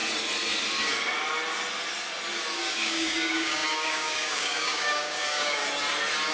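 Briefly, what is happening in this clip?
Angle grinder working stainless steel.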